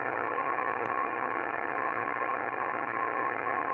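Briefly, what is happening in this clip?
Icom IC-R8500 communications receiver in upper-sideband mode on the 2-metre downlink of the XW-2C satellite.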